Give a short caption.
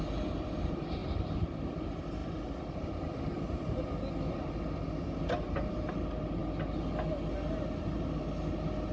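Diesel engine of a JCB 3DX backhoe loader running steadily while the backhoe arm and bucket are worked.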